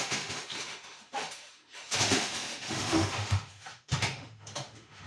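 Plastic freezer bag rustling, with light knocks of kitchen handling, as a handful of frozen green beans is taken from it.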